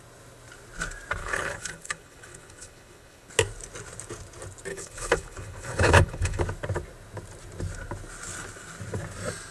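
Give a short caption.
Scattered clicks, knocks and rattles of hands handling a tube record player's chassis and wooden cabinet while it is fitted back in.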